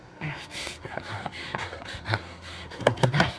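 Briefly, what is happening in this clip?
A man breathing hard, panting and gasping for air.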